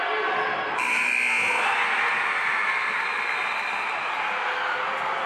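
Gymnasium scoreboard buzzer sounding suddenly about half a second in as time expires at the end of the second quarter, over a steady din of crowd noise.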